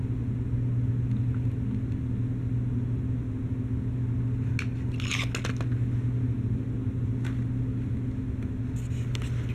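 Battery-powered electric motor of a K'nex toy truck running steadily, turning its plastic gear train with a low hum. A few sharp plastic clicks come about four and a half seconds in and again near the end.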